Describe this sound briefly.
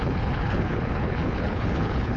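Heavy wind rushing over the microphone of an electric scooter ridden at speed, with the steady whine of the Wolf King GT Pro's dual hub motors underneath.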